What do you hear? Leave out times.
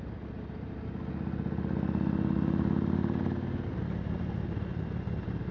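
Yamaha Road Star V-twin cruiser motorcycle with loud pipes running steadily on the road.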